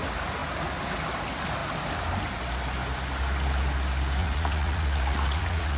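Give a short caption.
River water running fast over a shallow, rippled bed.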